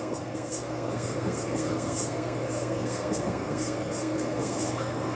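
Marker pen writing on a whiteboard in many short, faint strokes, over a steady low room hum.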